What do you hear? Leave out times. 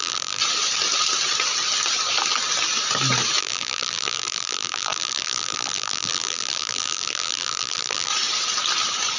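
Scattered soft clicks and crackles of soil, twigs and mushroom stems as hands dig and pull up white mushrooms.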